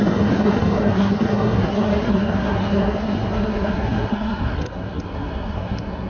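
2M62UM two-section diesel locomotive running light past and away, its engines giving a steady low drone over wheel rumble that slowly fades as it recedes. A few faint high clicks come near the end.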